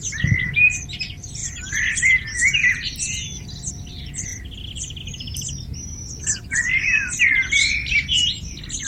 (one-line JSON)
{"title": "Dessau-Roßlau, Deutschland - Schrebergartenanlage | allotments", "date": "2013-06-14 20:03:00", "description": "Schrebergarten - Piepsen aus einen Nistkasten, Vogelgesang, Kirchenglocken, Motarradknattern vom Weitem | Allotment - peeps out a nest box, bird singing, ringing church bells, far away rattle of a motorcycle", "latitude": "51.85", "longitude": "12.25", "altitude": "59", "timezone": "Europe/Berlin"}